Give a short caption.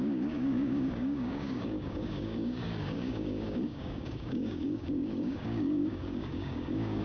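Enduro motorcycle engine being ridden hard, its pitch rising and falling continually with the throttle, with a few short knocks along the way.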